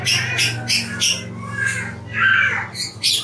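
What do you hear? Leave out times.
Asian glossy starling (cucak keling) calling.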